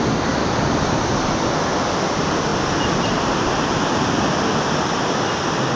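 Steady, even rushing of sea surf breaking on a beach.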